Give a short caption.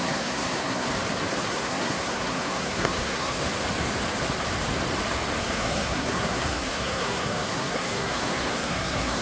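Small waterfall cascading over granite ledges into a mountain stream.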